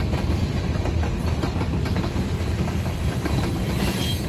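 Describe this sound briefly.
Freight train passing close by: tank cars and covered hopper cars rolling over the rails, wheels clicking over rail joints.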